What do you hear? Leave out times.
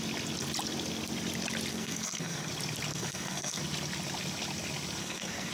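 Water trickling steadily in a small rice-paddy irrigation ditch. A few soft clicks and rustles come through.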